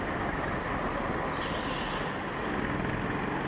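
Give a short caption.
Go-kart's small engine running hard, heard from on board, its revs rising and falling through the corners.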